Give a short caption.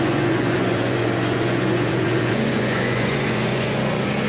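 Briggs & Stratton engine of a LawnBoss 6018 H riding mower running steadily on a test drive.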